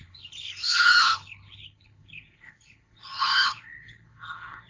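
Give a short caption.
White domestic geese honking.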